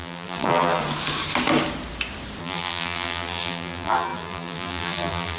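Scattered knocks and clicks from a kitchen knife, a wooden cutting board and a steel bowl as vegetables are handled for chopping; the loudest is one sharp knock under half a second in. A soft rustle of lettuce leaves comes near the middle.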